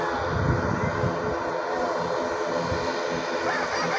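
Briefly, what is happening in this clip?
Chickens clucking and a rooster crowing several times, over a steady, even hum from a distant Cebu Pacific ATR 72 turboprop airliner taxiing on the runway.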